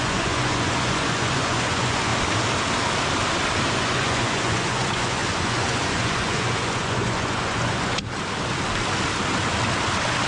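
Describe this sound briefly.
A fast-flowing woodland stream rushing over rocks.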